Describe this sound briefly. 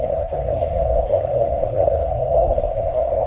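Riverside outdoor ambience.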